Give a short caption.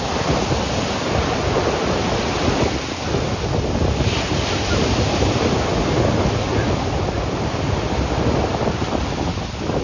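Ocean surf breaking and washing up a sandy beach, a steady rush of foaming waves, with wind buffeting the microphone.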